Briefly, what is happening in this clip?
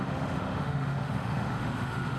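Two Class 50 diesel locomotives running under power as they pass, their English Electric 16-cylinder engines giving a steady deep drone. A higher whine.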